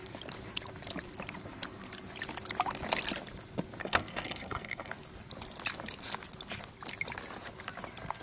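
Hands sloshing and rubbing green bell peppers in a plastic basin of water: irregular splashes, drips and light knocks of the peppers against each other and the tub.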